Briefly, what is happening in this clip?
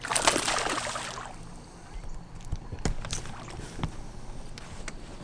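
Water splashing as a hooked smallmouth bass thrashes at the surface beside the boat.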